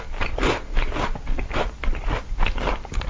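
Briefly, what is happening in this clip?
Close-miked chewing and crunching of chocolate cookies soaked in chocolate milk, a quick, uneven run of crisp crunches.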